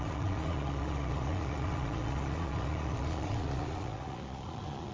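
Steady low electric hum from a running motor or appliance, which drops away about four seconds in, leaving a fainter background hiss.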